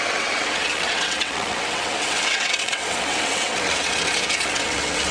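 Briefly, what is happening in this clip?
Heavy road-paving machinery at work: the engines of an asphalt paver and roller running steadily, with scraping and clanking from the laying of fresh asphalt.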